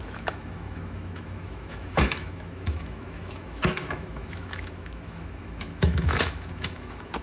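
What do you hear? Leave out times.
Tarot cards handled and set down on a tabletop.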